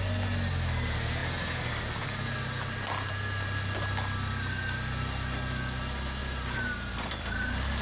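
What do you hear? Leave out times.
Jeep Wrangler engine running at low speed as the Jeep creeps along off-road.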